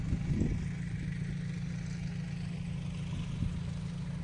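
Steady low rumble of heavy construction machinery engines running, with a few brief low thumps.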